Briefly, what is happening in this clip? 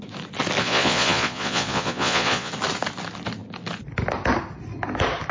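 A run of cleaning sounds on a hardwood floor.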